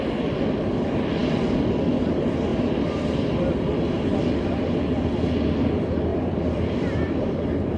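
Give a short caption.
Military aircraft engines running, a steady dense noise that slowly grows louder.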